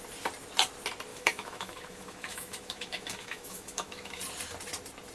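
Small clicks and taps of machine screws being set into holes in a sheet-goods router-table top and hand-tightened with a screwdriver. A few sharp clicks come in the first second and a half, followed by a patter of faint ticks.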